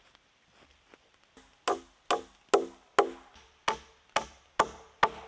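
A hammer driving a nail into a wooden board: about ten sharp blows, two to three a second, each with a short ring, after a softer knock at the start.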